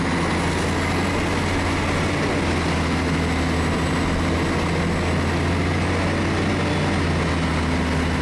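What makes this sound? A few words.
bus engine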